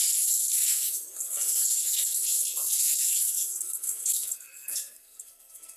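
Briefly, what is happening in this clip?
Water poured from a plastic dipper over a lathered cat, splashing onto and through a wire cage as the shampoo is rinsed off. It starts with one long pour and goes on in several shorter pours with pauses between them.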